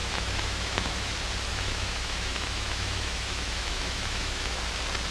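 Steady hiss and low hum of a 1940s film soundtrack, with two faint clicks about half a second in.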